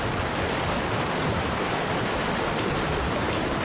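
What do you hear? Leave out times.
Rushing water of a mountain river running over rocks, a steady hiss.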